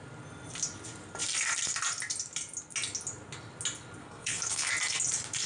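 Dried red chillies sizzling and crackling in hot oil in a steel pot, in two louder spells, as they are stirred with a wooden spatula.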